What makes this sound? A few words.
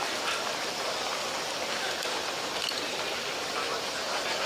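hose fittings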